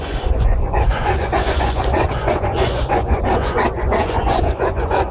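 Neapolitan mastiff panting rapidly, about three breaths a second, close to the microphone.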